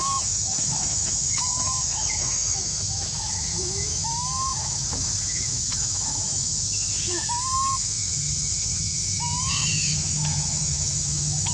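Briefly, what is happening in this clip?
Outdoor ambience: a steady high hiss runs throughout.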